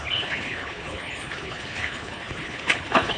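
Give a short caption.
Outdoor farmyard ambience: birds chirping and chickens clucking in short, scattered calls.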